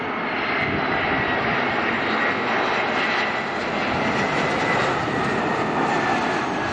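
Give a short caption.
Twin-engine Airbus A320-family jet airliner on final approach, its engines whining as it flies in and passes.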